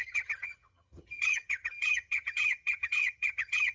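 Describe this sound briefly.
Grey francolin (desi teetar) calling: scattered soft notes.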